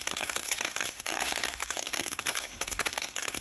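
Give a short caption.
A string of firecrackers going off in rapid, continuous pops.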